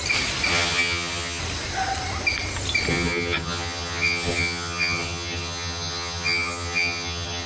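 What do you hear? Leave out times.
Forest ambience: a high chirping call repeated in short runs of two to four notes all through.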